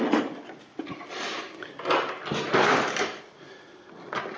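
Clear plastic parts bags crinkling and rustling as hands rummage through a plastic storage box of robot-kit parts, in four or so short bursts.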